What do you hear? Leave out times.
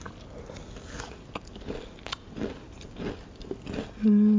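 Close-miked biting and chewing of a vanilla-cream macaron, the shell crackling in many small clicks.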